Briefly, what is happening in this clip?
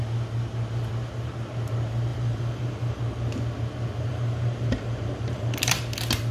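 Steady low hum, of a fan or appliance kind, throughout.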